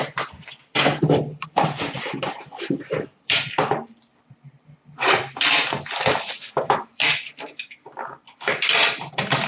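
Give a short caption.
Hands handling and opening trading-card packaging: irregular rustling, scraping and light clicks of cardboard and plastic, in bursts with short pauses.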